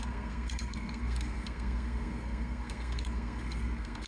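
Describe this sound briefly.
Small clicks and rattles of aluminium tripod legs and plastic leg brackets being handled.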